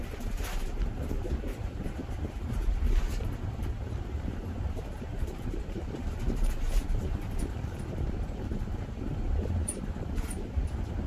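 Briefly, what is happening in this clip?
Car driving on the road, a steady low rumble of tyres and engine, with a few short ticks or rattles.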